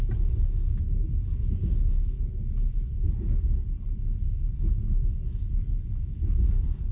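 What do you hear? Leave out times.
Passenger train carriage running along the track, heard from inside the compartment: a steady low rumble with frequent light knocks and rattles at irregular spacing.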